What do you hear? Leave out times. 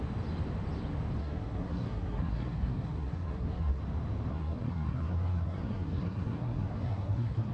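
City street traffic.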